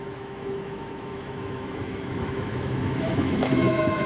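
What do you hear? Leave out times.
A train running past on the line.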